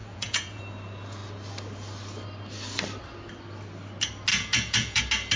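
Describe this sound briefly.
Metal mesh strainer of soaked flattened rice knocked against a steel bowl to shake the water out: a few light clicks.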